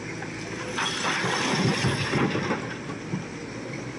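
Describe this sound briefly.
SANY crawler excavator's diesel engine running under load as its bucket digs into and dumps broken quarry stone, with rock scraping and clattering.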